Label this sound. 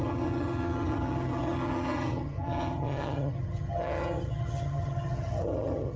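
train horn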